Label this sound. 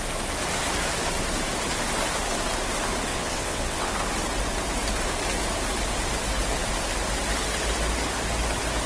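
rain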